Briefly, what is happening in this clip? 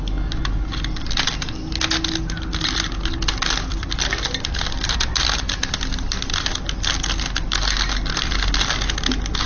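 Layers of a plastic stickerless 3x3 Rubik's cube being turned rapidly by hand: a continuous, irregular run of quick plastic clicks and clacks as the faces snap round.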